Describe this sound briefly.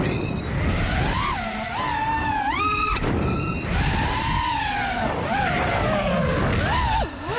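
The brushless motors and propellers of a 5-inch FPV racing quadcopter (T-Motor 2207 motors) whine in flight, the pitch rising and falling constantly with the throttle.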